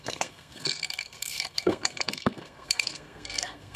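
Metal hand tools clinking and knocking against each other as they are handled and picked up: a string of sharp clinks, some with a brief metallic ring.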